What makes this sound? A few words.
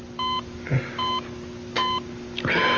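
patient monitor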